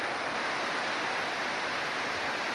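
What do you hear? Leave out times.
Heavy rain falling steadily on tea bushes and trees, a loud, even hiss without a break.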